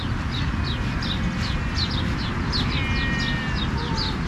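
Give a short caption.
Cats meowing.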